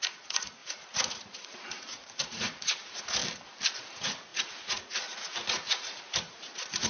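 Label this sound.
spatula scraping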